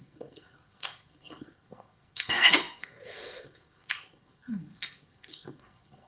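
A person eating very spicy food by hand: wet mouth clicks and lip smacks while chewing, with short low hums at the start and again near the end. A loud hissing breath comes about two seconds in, followed by a softer exhale, as she reacts to the chili heat.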